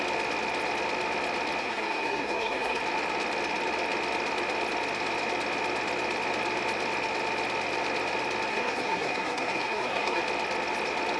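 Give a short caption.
8 mm movie projector running, a steady mechanical whirr with a constant whine that does not change.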